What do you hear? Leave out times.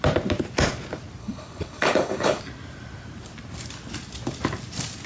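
Card-making supplies being handled on a craft mat: scattered sharp clicks and taps of plastic and card being picked up and set down, with some crinkling.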